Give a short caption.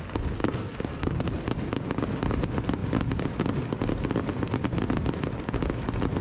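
Fireworks display: a dense, unbroken barrage of shell bursts and crackling with no pause between them.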